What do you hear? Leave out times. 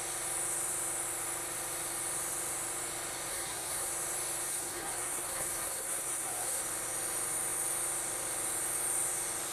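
Milling machine running steadily with its cutter taking a slotting pass through a metal swage block.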